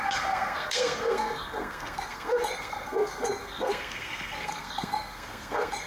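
A herd of cows and goats walking on an asphalt road, with several short goat bleats and a few sharp knocks of hooves on the tarmac over a steady background hiss.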